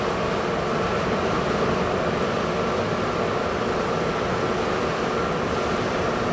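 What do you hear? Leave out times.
John Deere T670i combine harvester running steadily as it cuts oats: a continuous engine and machinery drone with a thin, steady whine over it.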